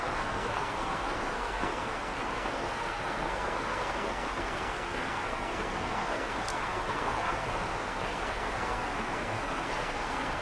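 Fast floodwater rushing and churning in a steady, unbroken wash of noise.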